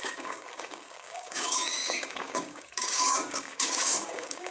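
A metal spatula scraping and stirring thick masala gravy around an aluminium kadai, mixing in chilli powder. The strokes are soft at first, then louder scraping with a faint metallic ring from about one and a half seconds in.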